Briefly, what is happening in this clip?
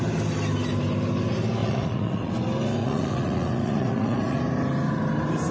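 Heavy armored vehicle engine running under way.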